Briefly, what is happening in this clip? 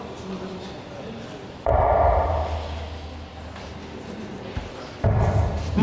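Steel-tip darts striking a Winmau Blade 5 bristle dartboard.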